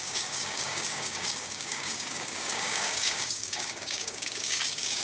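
Water from a garden hose spraying onto a split air conditioner's plastic mesh filter and splashing onto the ground below, a steady hissing spray, rinsing the dust off the filter.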